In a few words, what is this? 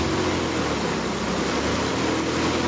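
truck engine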